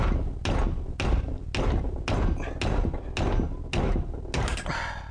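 Repeated hammer blows on metal, about two a second, stopping shortly before the end, as a seized, rusted-in seal is driven out of the rear hub.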